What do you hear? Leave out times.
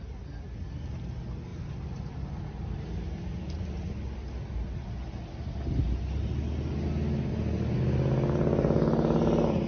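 City street traffic with a steady low rumble.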